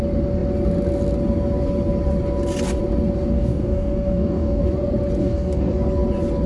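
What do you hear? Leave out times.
Cabin noise of an Airbus A320neo taxiing: a steady rumble with the even whine of its Pratt & Whitney PW1100G geared turbofan engines at idle thrust.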